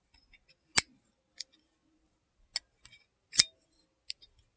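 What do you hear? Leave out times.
Medford Slim Midi folding knife's blade repeatedly opened and closed by hand.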